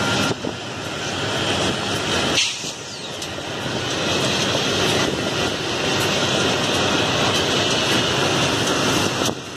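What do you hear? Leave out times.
A consist of diesel freight locomotives rolling past: a steady rumble of engines and wheels on the rails, dropping out briefly a few times.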